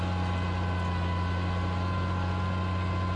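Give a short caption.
Oliver 77 tractor's six-cylinder engine running steadily under load while pulling a plow, a constant low drone with no change in speed.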